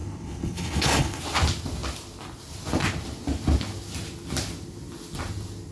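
Cats scuffling on a bed cover: a series of soft thumps and rustles as a kitten pounces on and wrestles with a larger cat. The loudest thump comes about a second in, with more over the next few seconds.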